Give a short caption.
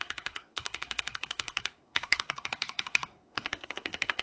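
Mechanical keyboard being typed on: an MK870 tenkeyless board with hand-lubed Akko Jelly Blue tactile switches, PE foam and Akko PBT keycaps.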